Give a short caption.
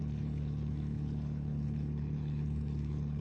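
Small gas outboard motor running steadily under way at a constant pitch, pushing a Nucanoe Frontier 12 canoe.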